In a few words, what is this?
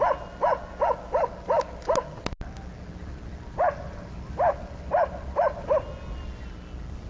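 dog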